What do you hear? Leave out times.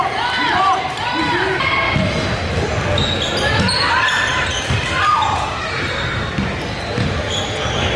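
Live basketball game sound in a gym: a ball dribbling and bouncing on the hardwood, with players' and spectators' voices echoing in the hall.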